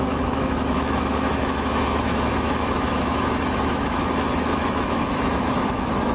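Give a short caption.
Cummins N14 inline-six diesel engine of an International Eagle semi truck running steadily under way, heard from inside the cab.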